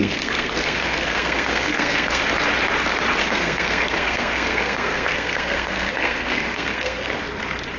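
An audience applauding with scattered hand clapping. The clapping fades out over the last second or two.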